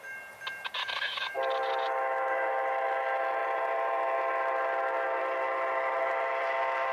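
Locomotive air horn of an Amtrak GE P40DC sounding for a grade crossing: a loud, steady chord blast that begins about one and a half seconds in and is held without a break.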